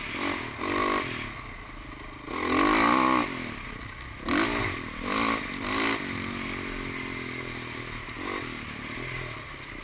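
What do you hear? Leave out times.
Dirt bike engine running over rough trail, revving up and down with the throttle.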